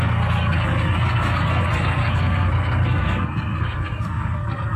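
Engine and road noise heard from inside a moving vehicle's cabin: a steady low rumble that eases slightly about four seconds in.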